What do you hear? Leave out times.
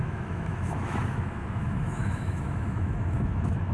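Steady engine and road noise heard from inside the cabin of a 2003 Honda CR-V being driven, with its swapped-in K20 2.0-litre four-cylinder running with no sign of trouble.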